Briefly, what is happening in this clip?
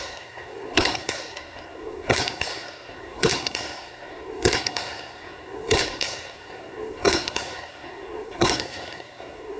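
Steyr AUG rifle firing .223 rounds in slow, steady semi-automatic fire.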